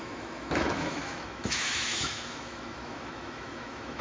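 Machine-shop background: a steady mechanical hum with two bursts of hiss. The first is short, about three quarters of a second in, and a louder half-second one comes near two seconds.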